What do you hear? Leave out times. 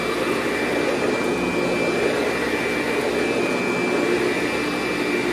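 Eureka The Boss 5-amp upright vacuum cleaner running steadily as it is pushed across carpet, a steady high whine over the motor's rushing air noise.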